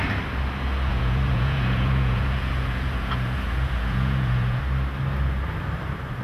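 A steady low engine-like drone with an even hiss over it, swelling and easing slightly, with a brief rush of noise right at the start.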